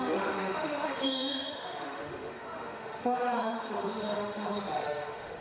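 Voices of several people talking and calling out in a large gym hall, overlapping, with louder voices starting suddenly about halfway through.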